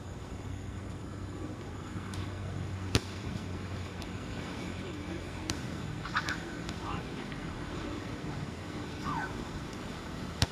安邦公園, Zhonghe Dist., New Taipei City - in the Park
in the Park, Sony ECM-MS907, Sony Hi-MD MZ-RH1
New Taipei City, Taiwan, 29 June 2011, 22:11